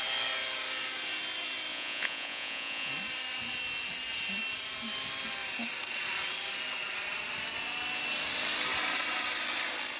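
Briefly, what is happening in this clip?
Thunder Tiger E-Raptor E550 electric RC helicopter in flight: a high whine of several tones from the motor and rotor head, sweeping up and down in pitch and swelling louder as it manoeuvres and passes.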